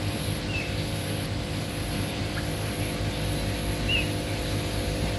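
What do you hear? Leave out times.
Outdoor background sound.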